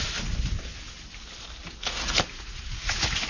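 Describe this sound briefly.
Light knocks and rustling as an old wooden lattice door is pulled open and hanging cloth curtains are pushed aside.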